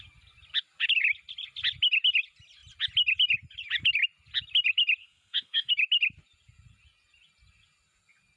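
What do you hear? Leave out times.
Sooty-headed bulbul calling.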